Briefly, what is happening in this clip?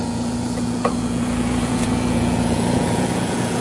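RunTru central air conditioner condensing unit running: a steady hum from the compressor and condenser fan.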